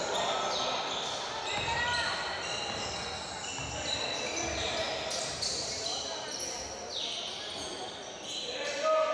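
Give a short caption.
Basketball game in a large indoor gym: the ball bounces on the court and players' voices call and shout, echoing in the hall.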